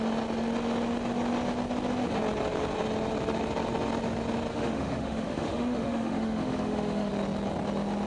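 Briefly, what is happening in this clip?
Volvo S60 Challenge race car's five-cylinder engine at racing speed, heard from inside the stripped cockpit. The engine note climbs through the revs and drops or dips several times with gear changes and lifts for corners, over constant road and wind noise.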